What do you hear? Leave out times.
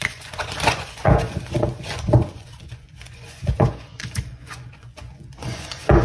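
Tarot cards being shuffled and handled, with scattered sharp taps and knocks of the cards against the table.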